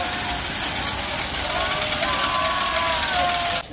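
Pirate-ship swing ride running with riders aboard: a loud, steady rushing noise with drawn-out shouts from the riders rising and falling over it. It cuts off suddenly just before the end.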